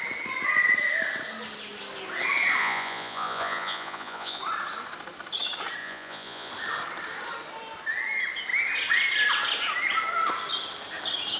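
Several songbirds singing, a busy mix of short chirps and warbled phrases that overlap.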